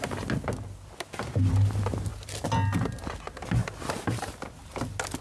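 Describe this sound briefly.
Irregular clicks, taps and light knocks of things being handled.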